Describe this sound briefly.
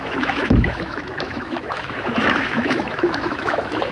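Kayak paddling: water splashing and dripping off the paddle blades with each stroke, continuous and uneven.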